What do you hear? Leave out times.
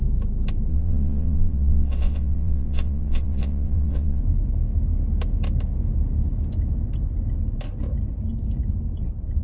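A car driving, heard from inside the cabin: a steady low rumble of engine and tyres, with scattered light clicks and rattles.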